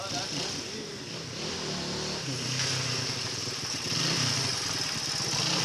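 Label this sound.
motorcycle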